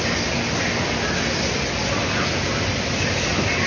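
Steady rushing of water circulating and bubbling through a bank of saltwater aquarium tanks.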